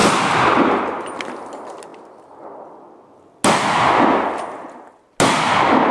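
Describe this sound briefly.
AMT Automag III pistol in .30 Carbine firing shot after shot.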